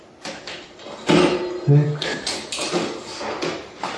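Sharp clicks and light metallic clatter from a torque wrench pushed against a bicycle's rear derailleur cage to test the derailleur's clutch. There are several clicks in an uneven series, the loudest a little over a second in.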